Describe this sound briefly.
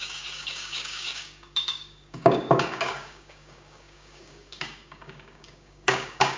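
Plastic spatula stirring and scraping a dry sugar-and-baking-soda powder in a porcelain bowl.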